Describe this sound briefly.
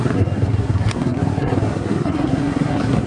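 Small gasoline engine of a go-kart-style theme-park ride car running steadily while being driven, heard from the car's seat.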